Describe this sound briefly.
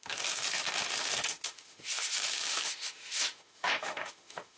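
A deck of oracle cards being shuffled by hand.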